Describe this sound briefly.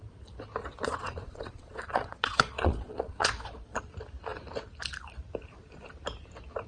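A person chewing and biting a toasted tortilla wrap of black beans and vegetables.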